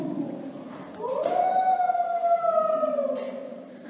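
A single long howling call begins about a second in. It rises in pitch, holds, then slides slowly down over about two seconds before fading.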